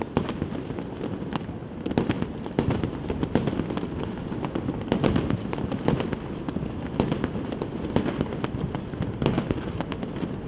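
Aerial fireworks exploding in a dense barrage: irregular sharp bangs, one or two a second, over a continuous din of further bursts and crackle.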